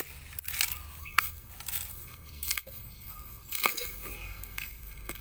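About half a dozen scattered crisp clicks and scrapes as a husked coconut is handled and worked by hand.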